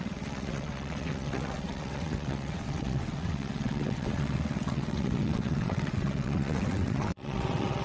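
Engine running steadily, a low even hum with faint clicks over it; the sound cuts out for an instant about seven seconds in.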